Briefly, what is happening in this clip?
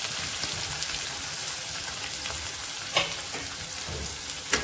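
Sliced onions sizzling steadily in hot mustard oil in an aluminium kadhai.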